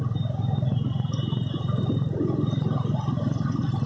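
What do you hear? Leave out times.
Motorcycle engine running steadily while riding through flood water, with the hiss of water sprayed by tyres and passing traffic.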